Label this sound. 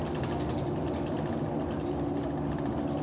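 bus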